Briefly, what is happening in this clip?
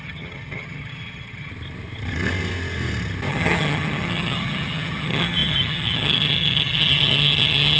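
Motorcycle engine heard from the bike itself, its pitch rising and falling as the rider accelerates and eases off in traffic.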